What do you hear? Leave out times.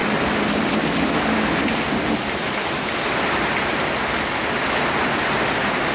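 Torrential rain pouring steadily onto a flooded dirt yard and the leaves of surrounding trees, a dense, even hiss.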